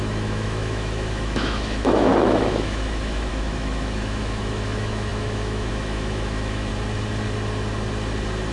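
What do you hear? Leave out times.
Cessna 172's engine and propeller running in a steady drone on final approach.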